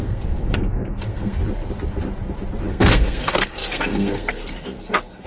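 A car rumbling along over a rough snowy track, then a loud bang about three seconds in as it hits something, followed by several sharp knocks and rattles.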